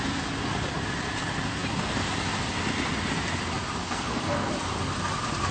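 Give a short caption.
Steady outdoor background noise: an even low rumble with a hiss over it, with no distinct calls or impacts.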